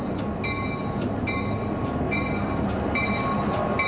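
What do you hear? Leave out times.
Diesel freight locomotive running as it pulls slowly along the platform.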